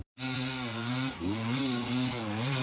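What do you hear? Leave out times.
Enduro dirt bike engine revving hard on a steep, loose climb.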